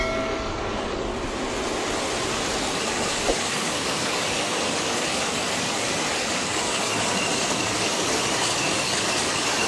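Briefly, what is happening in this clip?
Track-renewal train working: a steady, loud rumble and clatter of heavy rail machinery.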